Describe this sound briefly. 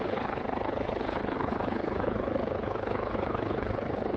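Search-and-rescue helicopter hovering for a hoist rescue, its rotor giving a loud, steady, rapid chop.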